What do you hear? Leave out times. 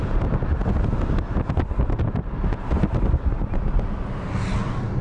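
Road and tyre noise of a moving car heard from inside, with wind buffeting the microphone as a steady rumble broken by crackles.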